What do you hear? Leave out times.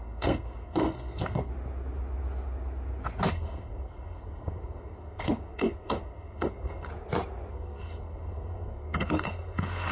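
Snow shovel scraping and knocking as snow is cleared off a backyard railroad track.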